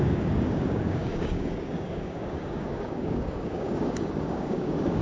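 Sea surf washing and breaking over shoreline rocks, a steady rushing noise mixed with wind buffeting the microphone. A single short click about three and a half seconds in.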